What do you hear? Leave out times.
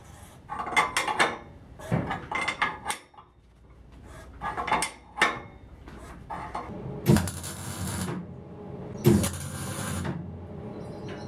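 Steel parts clinking and rattling in quick clusters as they are handled and fitted.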